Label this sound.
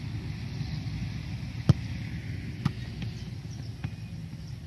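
football kick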